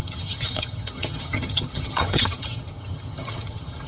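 Two sharp knocks about two seconds in, a moment apart, the second the louder, over a low steady rumble with a few lighter clicks.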